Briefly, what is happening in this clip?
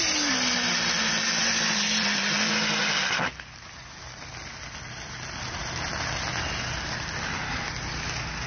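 Small handheld and ground fireworks burning.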